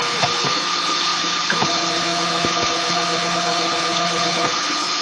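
Homemade 3D printer's stepper motors running as the print head moves. There are a few short ticks in the first two seconds, then a steady pitched whine held for about three seconds, over a constant thin high tone.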